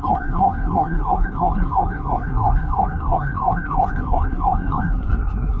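Siren in a fast yelp, rising and falling about three times a second over a low rumble; about five seconds in it changes to one long tone that slowly falls.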